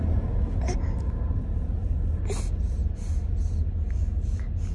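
A baby feeding from a bottle, with soft sucking and breathing and a few short sharp clicks, about a second in, halfway through and near the end. Under it runs the steady low rumble of a car's cabin.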